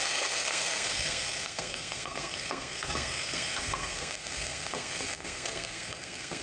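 Sliced garlic sizzling in hot coconut oil in a steel pressure cooker pan, loudest as it goes in and then settling a little. A slotted metal spoon stirs it, clicking and scraping against the steel.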